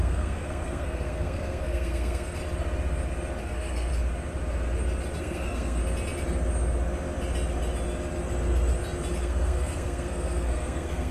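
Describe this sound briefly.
Engine of a Venice water bus (vaporetto) running underway.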